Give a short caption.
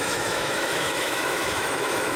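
The Pahl Taurus two-stage model gas turbine and five-blade main rotor of a large RC scale Mi-24 helicopter in flight: a steady high turbine whine over the rotor noise. The mid-range tones slide lower and back up as the helicopter flies past.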